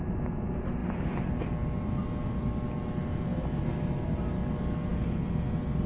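Train running with a steady low rumble that neither rises nor falls, a few faint steady tones over it, and a couple of light clicks about half a second in.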